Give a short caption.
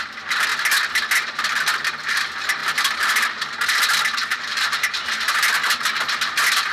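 Suzuki Swift 1600 N2 rally car's four-cylinder engine running hard at speed on a gravel stage, heard inside the stripped cabin, its loudness rising and falling with throttle and gear changes. Gravel and tyre noise from the dirt road and steady rattling of the cabin fittings run throughout.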